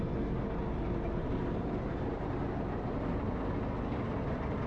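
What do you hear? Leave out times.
Diesel engine of a compact earthmoving machine running steadily while working.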